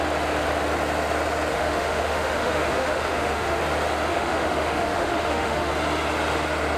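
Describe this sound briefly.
Engine of a Vimek 404 T3 compact thinning harvester running at a steady, unchanging speed as the machine drives, a constant drone with a held tone.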